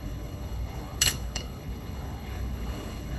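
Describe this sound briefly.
Metal chopsticks clinking against a ceramic noodle bowl as noodles are picked up: a few separate sharp clinks, spread out.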